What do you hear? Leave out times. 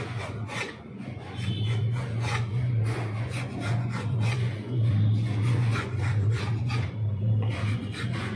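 Knife cutting a thin rolled sheet of mathri dough in repeated short strokes, the blade scraping on the metal plate beneath.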